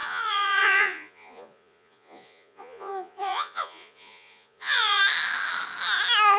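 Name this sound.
baby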